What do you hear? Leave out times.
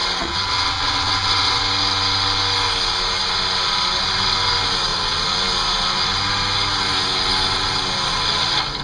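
Small brushed electric motor from a 1960s palm massager running steadily while fine wire is fed into it and chewed up in its fan.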